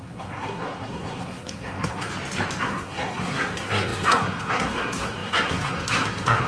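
Labrador panting in rapid, short breaths.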